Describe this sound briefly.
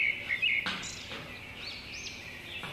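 Small birds chirping.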